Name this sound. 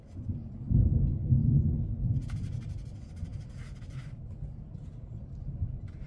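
thunder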